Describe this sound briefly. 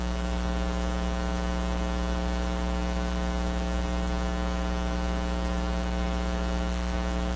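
Steady electrical mains hum with a hiss of static, unchanging throughout: a recording line carrying only interference, with the lecture's own sound missing.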